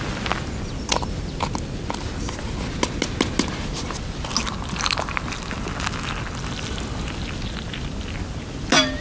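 Hot water poured from a camp kettle into a wooden kuksa cup over lemon slices, with scattered soft clicks and knocks of the handling, a quick run of sharp clicks about three and a half seconds in, and a sharp knock with a short ring near the end.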